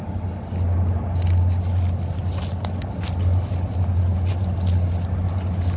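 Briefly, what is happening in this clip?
A slow CSX freight train rolling across a steel arch bridge.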